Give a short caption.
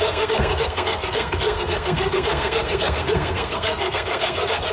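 Hand mitre saw cutting through wooden dado rail moulding on a diagonal, in steady, quick back-and-forth strokes.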